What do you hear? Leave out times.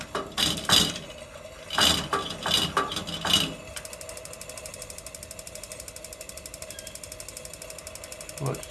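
Coleman Northstar dual-fuel lantern being worked by hand at its base while it is being lit.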